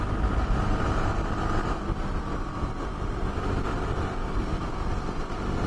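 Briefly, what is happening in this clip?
Yamaha motorcycle riding through city traffic, heard from the rider's seat: steady engine and road noise.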